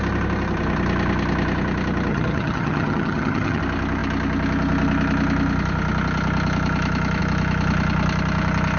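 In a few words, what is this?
tractor engine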